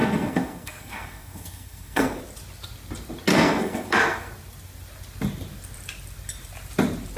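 Knocks and clatter of SCBA gear (harness buckles, straps and air cylinder) being handled and shifted inside a hard plastic carrying case: several separate knocks, the loudest about three seconds in.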